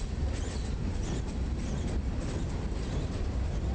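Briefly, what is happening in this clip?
Freight train cars rolling past close by: a steady heavy rumble of steel wheels on rail, with scattered clicks as the wheels cross rail joints and a thin high squeal over the top.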